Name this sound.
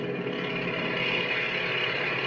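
airplane engine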